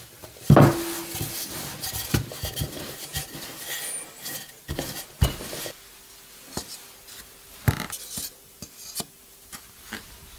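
Wooden rolling pin rolling gingerbread dough on a floured wooden tabletop: soft rubbing and scraping with a few short knocks, the loudest a sharp knock about half a second in.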